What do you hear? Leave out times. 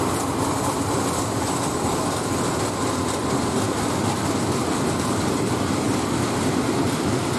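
Loaded open coal wagons of a freight train rolling past on the rails: a steady rumble of wheels on track, with some rail clatter.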